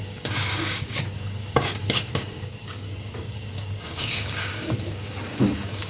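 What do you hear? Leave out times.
Wooden spatula stirring a pan of sugar-crusted peanuts in repeated strokes. The dry, sugar-coated nuts scrape and rustle against the metal pan, with a few sharp clicks.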